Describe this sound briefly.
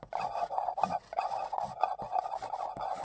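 Pastel stick scraping across a painted board as letters are drawn: two short strokes.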